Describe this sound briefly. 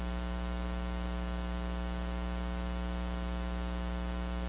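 Steady electrical mains hum with many overtones over a constant hiss, unchanging throughout and with nothing else on the track: the lecture's sound was not captured.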